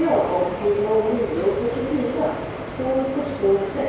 Stockholm Cityterminalen, Sweden - Stockholm main station
Main train station. People walking with luggage. Traffic announcement.
Recorded with Zoom H2n, 2CH, deadcat, handheld.
21 February 2019, 09:39